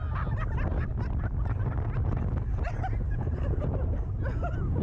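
Heavy wind buffeting the microphone of a camera riding an inflatable towed fast behind a speedboat, over the rush and splash of water, with short shouts and laughs from the riders scattered through it.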